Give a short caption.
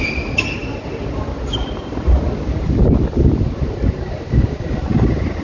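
Tennis balls struck by rackets and bouncing on a hard court, sharp pops with a brief ringing after some.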